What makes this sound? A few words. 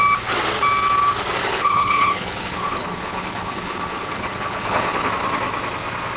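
back-up alarm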